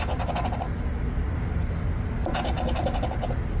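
A coin scratching the latex coating off a scratch-off lottery ticket, in two bursts of quick rasping strokes: one at the start and another from about two and a half seconds in.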